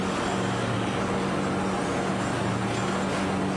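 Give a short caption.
Corrugated cardboard production line running: a steady, dense machine noise with a constant low hum underneath, from the drives and roller conveyors carrying the board.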